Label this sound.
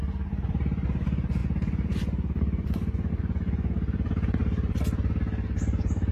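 engine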